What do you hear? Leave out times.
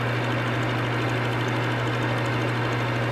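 Metal lathe running steadily, its spindle turning a workpiece held off-centre in a four-jaw chuck while the cutting tool takes a turning cut and throws off chips, over a constant motor hum.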